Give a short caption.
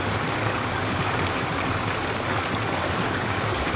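Steady, even rushing noise with no breaks or separate events.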